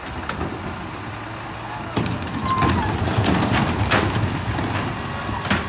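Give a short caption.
Mercedes-Benz Econic bin lorry running during a recycling bin collection.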